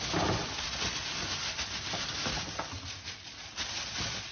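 A thin plastic freezer bag rustling and crinkling as coated sweet potato wedges are tipped out of it onto a baking tray, with a few soft knocks of wedges landing. The loudest burst of rustling comes about half a second in.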